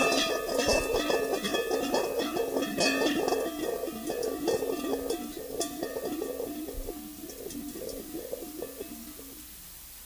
Having a 1 1/2" hard plastic Bocce ball (a wonderful Italian yard game) nearby, I thought I'd try tossing it into the bowl, held in the air horizontally by 3 wires, recording it's rolling around. This worked quite well.
When I come up with a better securing for the bowl in the air, I'll try it again with a greater throwing force as well hopefully with some marbles.